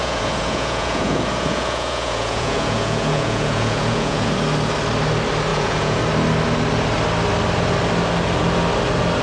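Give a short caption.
Ingersoll Rand DD-32 tandem-drum roller's engine running steadily as the roller drives slowly.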